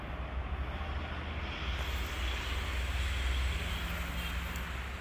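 Outdoor road traffic rumble, a steady low drone that swells about two seconds in as a vehicle passes and eases off near the end.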